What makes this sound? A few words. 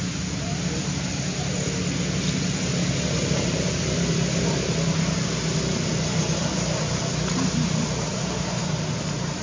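engine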